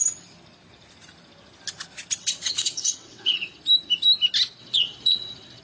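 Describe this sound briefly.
Male Van Hasselt's sunbird (konin) singing.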